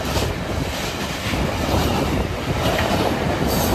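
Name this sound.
freight train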